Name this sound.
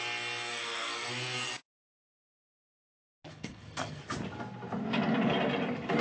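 barn door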